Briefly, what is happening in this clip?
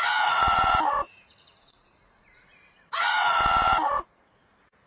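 Giant panda calling.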